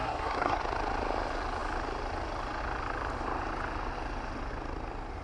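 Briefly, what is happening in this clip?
Helicopter turbine engines and rotor running, with a strong low throb.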